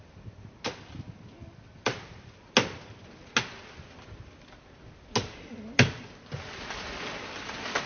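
Six sharp knocks at uneven intervals, each with a brief ring-off. About six and a half seconds in, a steady high hiss sets in.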